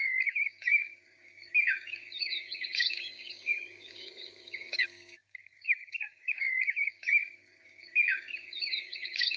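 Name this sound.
bird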